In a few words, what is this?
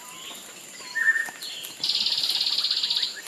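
forest ambience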